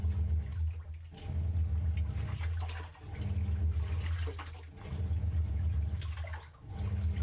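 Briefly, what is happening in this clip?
Washing machine running its wash cycle.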